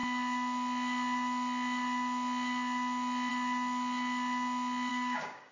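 Stepper motor driving a Sherline rotary table round to its next division: a rather loud, steady whine of several tones. It rises in pitch as the motor speeds up just after the start, holds for about six seconds, then falls away as the motor slows and stops.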